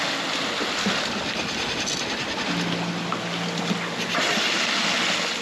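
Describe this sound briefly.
Sea water rushing and splashing along a small sailboat's hull as it sails, with wind on the microphone.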